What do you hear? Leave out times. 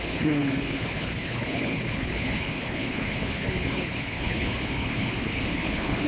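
Steady mechanical hum and noise, with faint voices in the background.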